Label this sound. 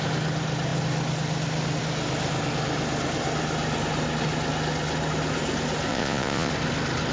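locomotive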